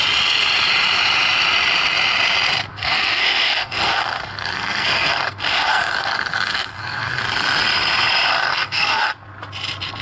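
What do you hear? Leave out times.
Wood being cut on a lathe: a steady hissing scrape of the tool against the spinning wood, broken off by short gaps several times.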